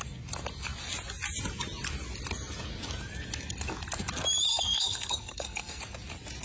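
A golden snub-nosed monkey gives a short, high-pitched squeak about four and a half seconds in, the loudest sound, over a steady low rumble and scattered light clicks.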